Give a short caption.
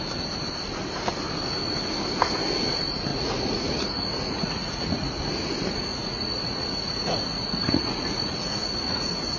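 Insect trilling.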